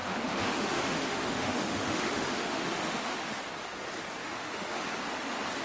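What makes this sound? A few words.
sea surf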